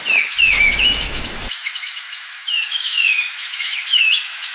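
Small garden birds chirping over and over, with short downward-sliding calls. A low background rumble stops abruptly about one and a half seconds in.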